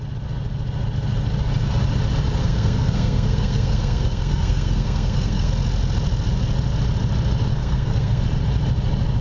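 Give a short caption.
Ford Tri-Motor's three radial engines running at low power during taxi, heard from inside the cockpit as a steady low drone.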